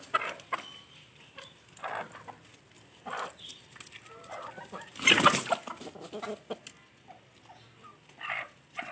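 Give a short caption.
Backyard hens and a rooster clucking and calling on and off while they peck at chopped spinach.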